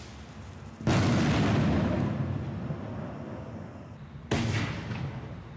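Black Cat 5-inch canister aerial shells firing: a sharp, loud bang about half a second in that rolls away in a long echo, then a second, smaller sharp bang near the end, the thump of the next shell launching from its tube.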